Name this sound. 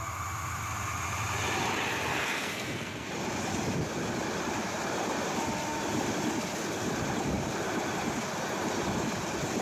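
passenger train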